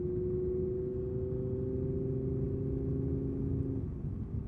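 Audi R8's 610 hp V10 engine heard from inside the cabin, pulling under acceleration with a slowly rising note, which drops away about four seconds in.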